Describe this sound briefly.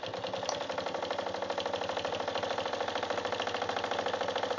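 Vintage Anker RZ sewing machine running at a steady speed, its needle going up and down in a rapid, even rhythm as it sews a straight stitch at a short stitch length.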